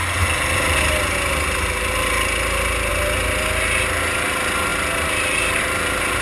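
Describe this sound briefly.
Racing kart engine at full power on a lap, heard from on board.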